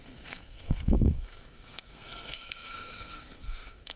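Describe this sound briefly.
Steady high-pitched insect chorus, a constant shrill drone.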